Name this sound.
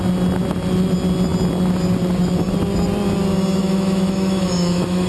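drone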